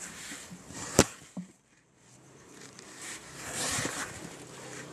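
Handling noise: cloth rubbing and rustling against the phone microphone, with one sharp click about half a second in.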